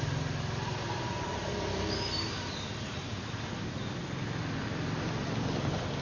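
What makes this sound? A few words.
road traffic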